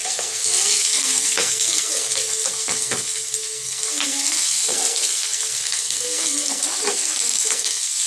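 Sliced onions and garlic sizzling in a non-stick frying pan with only a little oil: a steady hiss broken by frequent clicks and scrapes as a utensil stirs them against the pan.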